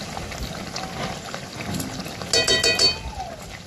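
A metal spoon clinks against a metal vessel four times in quick succession about two and a half seconds in, each strike ringing briefly, over a faint simmer from the chicken cooking in the wok.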